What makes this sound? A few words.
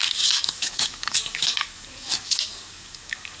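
banknote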